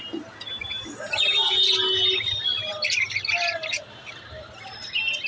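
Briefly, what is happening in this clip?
A flock of budgerigars chirping and warbling together.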